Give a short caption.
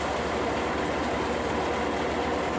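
Paddy thresher running steadily as rice sheaves are fed into its hopper: a loud, even mechanical din of the threshing drum and fans that does not let up.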